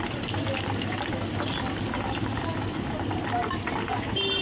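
Masala-coated chicken pieces deep-frying in hot oil in a kadhai: a steady bubbling sizzle with many small crackles. This is the first fry of a double fry.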